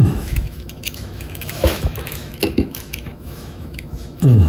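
Pliers clamping the knot on nylon fishing line at the hook, with a few small sharp clicks about two and three seconds in. Two short sounds dropping in pitch come near the start and near the end.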